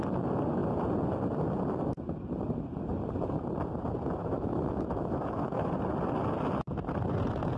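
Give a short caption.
Steady rush of wind and road noise in a moving car.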